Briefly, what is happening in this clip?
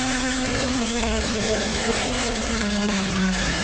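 125cc two-stroke kart engine running hard and loud right by the microphone.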